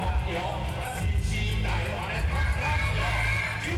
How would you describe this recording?
Ketagalan Boulevard, Occasions on Election-related Activities, Rode NT4+Zoom H4n